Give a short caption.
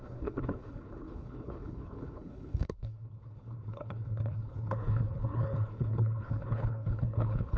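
Wind rumbling on the microphone and the rattle and knocks of a mountain bike riding over a rough dirt track, as heard from a camera on the bike or rider.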